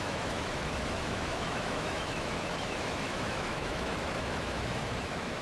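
Floodwater rushing through a city street, a steady heavy noise of fast-moving water that fades away toward the end.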